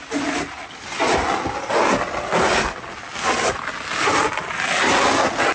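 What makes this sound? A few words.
footsteps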